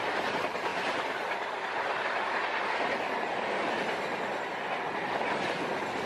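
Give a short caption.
Express passenger train's coaches rushing past at speed, wheels clattering over the rail joints in a steady clickety-clack.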